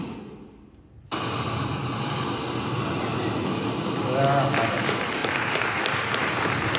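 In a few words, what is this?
applause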